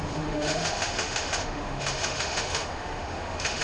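Photographers' camera shutters firing in rapid bursts, about eight clicks a second, three bursts in a row, over a low murmur of voices.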